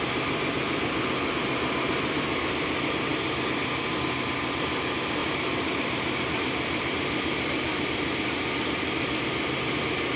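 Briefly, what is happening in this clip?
Ship's engine-room machinery running: a loud, steady drone and hum that does not change.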